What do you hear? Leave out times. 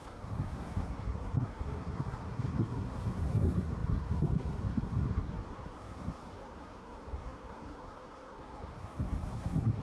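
Wind buffeting the microphone in gusts over the steady rush of a shallow river riffle.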